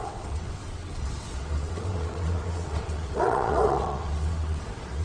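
A dog barking faintly: a brief sound just after the start and a single short bark about three and a half seconds in, over a low steady rumble.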